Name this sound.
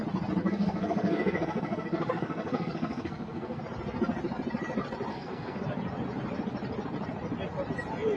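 traffic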